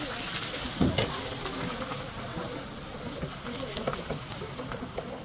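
Batter sizzling on a hot round griddle as a Korean jeon of napa cabbage and green onion is ladled and spread, with a dull thump about a second in.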